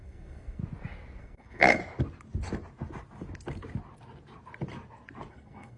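A dog making short sounds: one loud, brief pitched cry about two seconds in, followed by a run of quieter short noises and soft clicks.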